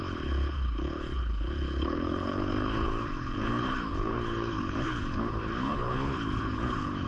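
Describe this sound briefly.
Husqvarna 350 FC four-stroke single-cylinder dirt bike engine being ridden hard, its pitch rising and falling over and over as the throttle is worked and it shifts through the gears.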